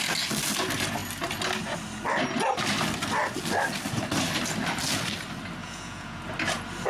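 A dog barks in short bursts, several times over a few seconds, over the steady low running of a Case backhoe's diesel engine.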